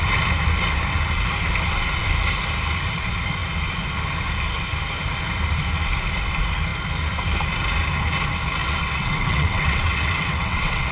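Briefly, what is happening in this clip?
Motorcycle engine running steadily on a ride along a dirt road, heard through heavy wind buffeting on the on-board microphone, with a few brief louder moments.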